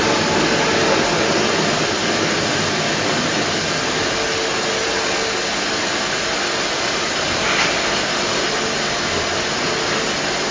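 Steady hiss of a small gas burner's blue flame, even and unchanging.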